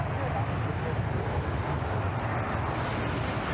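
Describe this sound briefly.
BAE Hawk T1 jets' Adour turbofans at take-off power as a formation rolls and climbs away.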